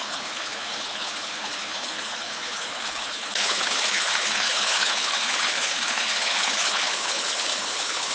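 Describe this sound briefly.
Water from a pondless waterfall splashing and rushing over boulders and stone channels: a steady hiss of falling water that steps louder and softer several times.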